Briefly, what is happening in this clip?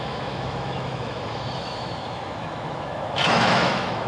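Front-loader garbage truck's diesel engine running steadily while its hydraulic arms and forks work a dumpster.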